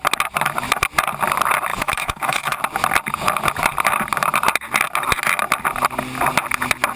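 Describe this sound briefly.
Jet ski running at speed over choppy water: a dense rush of wind and spray with rapid, irregular slaps of the hull on the waves, and the engine's note faintly rising and falling underneath.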